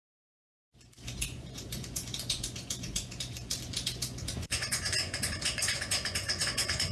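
Retractable ballpoint pens being clicked rapidly over and over, a dense run of sharp clicks starting about half a second in and growing denser about four and a half seconds in.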